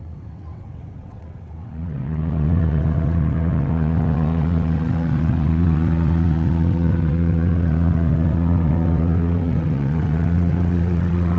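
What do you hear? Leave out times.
Piper PA-46 single-engine propeller aircraft on the runway, its engine and propeller running at low power.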